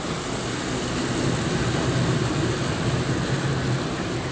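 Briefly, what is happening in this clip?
Automatic car wash heard from inside the car's cabin: spinning cloth brushes and water scrubbing and rushing over the windows and body, with a steady low hum underneath.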